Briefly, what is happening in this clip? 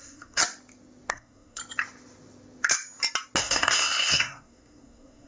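Handling of a brass gas regulator on a worktop as a fitting is taken off it: a series of sharp clinks and knocks.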